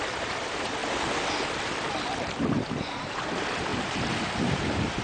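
Shallow surf washing steadily over the sand, with wind buffeting the microphone in low gusts about two and a half seconds in and again near the end.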